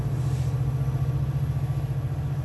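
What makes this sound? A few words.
diesel locomotive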